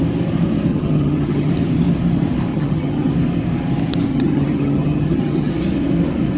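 Steady low background rumble with a few faint clicks; near the end, a brief louder clatter followed by a high ringing tone.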